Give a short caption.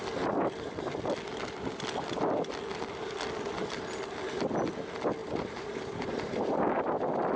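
A bicycle rolling along a tarmac path, heard from a camera mounted on the bike.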